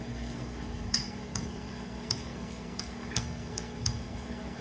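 A metal fork clinking and scraping against a plate of rice and meat: a string of light, sharp clinks at uneven intervals.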